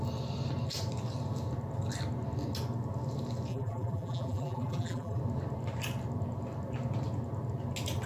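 Wet mouth sounds of someone eating fried chicken wings: scattered short smacks and clicks from chewing and finger-licking, the sharpest about half a second in, over a steady low hum.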